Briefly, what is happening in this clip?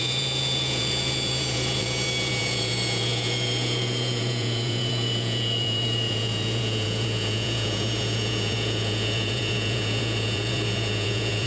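TA-4J Skyhawk's Pratt & Whitney J52 turbojet heard from inside the closed cockpit: a steady loud whine.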